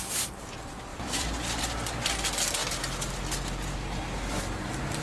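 Paper crepe sleeve crinkling and rustling in gloved hands as a folded crepe is wrapped, over a steady low motor hum that comes in about a second in.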